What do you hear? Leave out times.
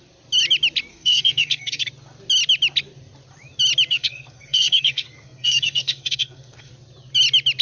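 Javan grey-throated white-eye (opior Jawa) in breeding condition singing.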